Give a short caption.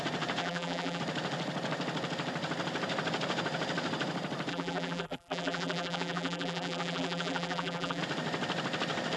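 Helicopter rotor chop and engine whine heard from aboard the aircraft.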